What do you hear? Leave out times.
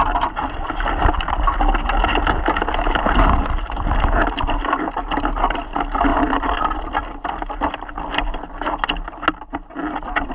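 Crabs moving inside a wire crab pot, their legs and shells clicking, knocking and scraping against the pot and the camera, over a steady low rumble.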